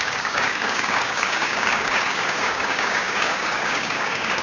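Audience applauding steadily, a dense even clapping that begins abruptly and starts to die away near the end.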